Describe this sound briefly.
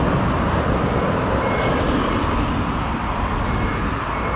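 Road traffic.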